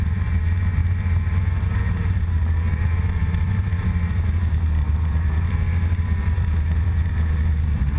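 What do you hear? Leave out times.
A small vehicle's engine running as it drives over snow.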